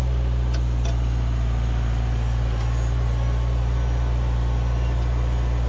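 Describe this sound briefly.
Reform Mounty mountain tractor's diesel engine running steadily, heard from inside the cab while mowing.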